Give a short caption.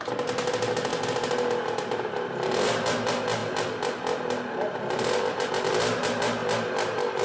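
Derbi Senda dirt bike kick-started: a couple of faint clicks of kicks.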